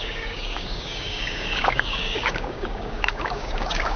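Giant otter pups whining: one high, wavering call lasting about two seconds, with water splashing in the shallows and several sharp splashes in the second half.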